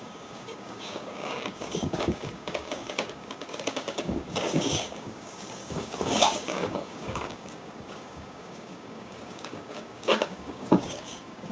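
Crackles and rubbery squeaks of a latex balloon being blown up and handled, mixed with the movement of a boxer dog jumping and nipping at it. A few sharp knocks come about two thirds of the way through, and there is no pop.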